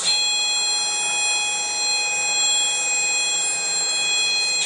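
Quick CNC K6100 router's axis drive motors moving the gantry at a rapid jog: a steady, high whine of several tones that starts suddenly and cuts off shortly before the end.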